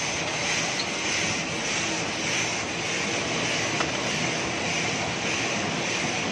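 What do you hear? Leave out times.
Automatic napkin and plastic cutlery packaging machine running: a steady mechanical whirring and clatter of its motors, rollers and feed mechanisms.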